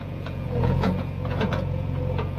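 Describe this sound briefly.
JCB 3DX backhoe loader's diesel engine running under load as the backhoe digs out a tree stump, with a steady whine that breaks off a few times. Scattered knocks and clanks come from the bucket working the roots and soil.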